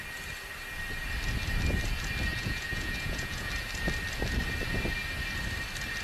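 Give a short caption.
The F-4EJ Kai Phantom II's twin J79 turbojets run at low power with a steady high whine as the jet rolls out after landing, drag chute deployed.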